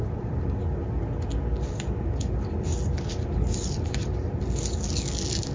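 Packaging crinkling and scratching as a roll of black leather repair tape is unwrapped and handled, in a run of short rustles and clicks that thickens about one and a half seconds in, over a steady low hum.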